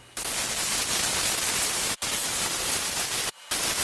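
Compressed air hissing from a blow-gun nozzle as it blows dust out of a shop vacuum's motor housing, starting a moment in, with two short breaks.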